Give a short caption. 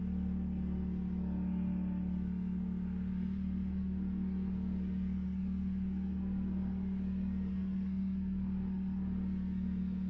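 ATV engine running at a steady, even speed as the quad is ridden over snow.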